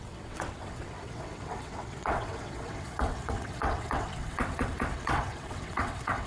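Wooden spoon stirring menemen in a nonstick frying pan, over a faint frying sizzle. From about two seconds in, the spoon knocks against the pan in a run of sharp taps, about two or three a second.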